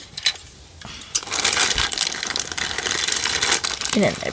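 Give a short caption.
Packaging being handled as a model locomotive is put back in its box.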